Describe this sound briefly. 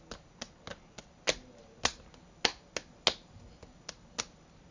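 Typing on a computer keyboard.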